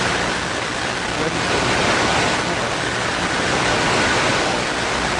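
Loud, steady hiss of static or recording noise, even from low to high pitch, with no voice or distinct events in it.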